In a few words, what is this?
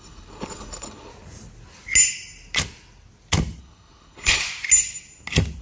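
lighter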